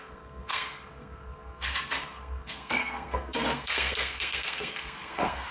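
Metal deadbolt parts clicking and knocking as they are handled and fitted: a dozen or so sharp clicks with short quiet gaps, bunched closest together about three to four seconds in.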